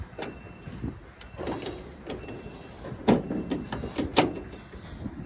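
Heavy steel hood of an old Mack fire truck being unlatched and raised: a handful of irregular metal clanks and knocks, the loudest a little past halfway.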